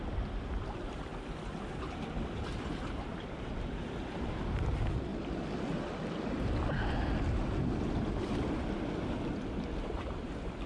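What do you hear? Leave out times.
Sea waves washing against shoreline rocks.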